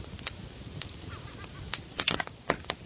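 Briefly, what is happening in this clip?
Wood fire crackling: sharp, irregular pops from the burning logs.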